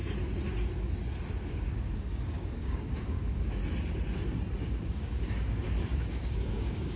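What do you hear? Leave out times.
Freight cars of a long manifest train rolling through a grade crossing: a steady, loud, low rumble of steel wheels on the rails.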